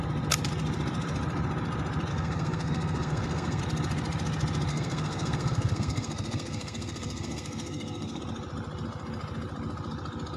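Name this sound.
engine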